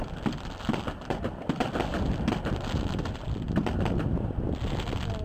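Fireworks going off: aerial bursts and crackers in a rapid, irregular string of sharp bangs, about a dozen of them, over a steady noisy background.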